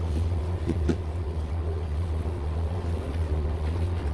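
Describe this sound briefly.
Running noise inside a Northern Class 170 Turbostar diesel multiple unit on the move: a deep, steady rumble with a few clicks.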